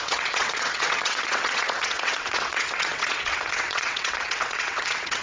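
Audience applauding, breaking out all at once and holding steady.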